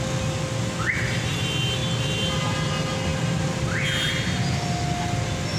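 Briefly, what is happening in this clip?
Road traffic running at a railway level crossing while the barrier arm rises, with a steady high tone throughout.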